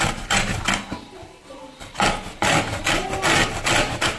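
A whole lemon rubbed back and forth across a flat stainless-steel grater to zest it: a run of short rasping strokes, with a pause of about a second after the first few.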